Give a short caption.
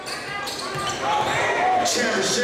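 Basketball game sound in a large gym: crowd voices and shouts, and a ball bouncing, echoing in the hall.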